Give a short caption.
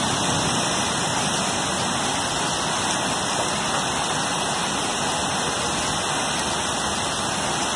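Steady rain falling during a summer thunderstorm, an even hiss that holds throughout.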